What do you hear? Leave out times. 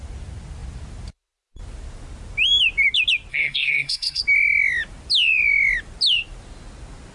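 Tropical mockingbird (Mimus gilvus) singing.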